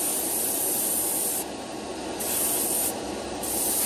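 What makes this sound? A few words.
spray booth fan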